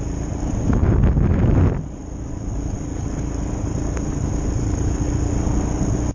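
Royal Enfield motorcycle engine running under way on a rough dirt track, with a heavy rushing noise over it, loudest about half a second in; the sound cuts off suddenly near the end.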